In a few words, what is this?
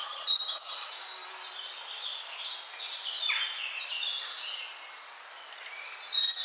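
rooster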